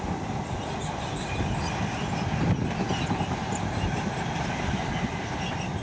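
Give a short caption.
Class 66 diesel freight locomotive approaching with its engine running.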